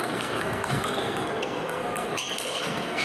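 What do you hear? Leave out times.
Table tennis rally: a plastic ball clicked back and forth by rubber-faced bats and bouncing on the table.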